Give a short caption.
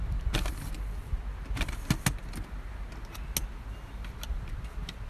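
Walking over grass while carrying a phone and gear: irregular small clicks, jingles and rattles, like keys or loose gear, over a steady low rumble.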